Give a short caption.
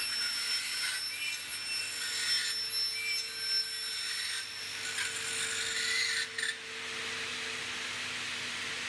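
The milling motors of an aluminium greenhouse-profile glazing machine start up and run with a steady whine.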